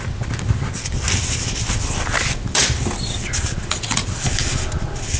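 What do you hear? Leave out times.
Soft, irregular crackles and pops of a fireplace fire mixed with light paper rustling.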